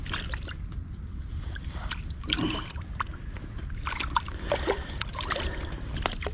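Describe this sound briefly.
Scattered rustles and clicks of a freshly caught perch being handled while it struggles, over a steady low rumble.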